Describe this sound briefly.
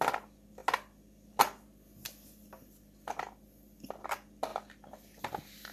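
Flat wooden magnetic toy fish pieces being dropped and laid one after another into a round storage tub, giving a run of irregular wooden clacks and clatters.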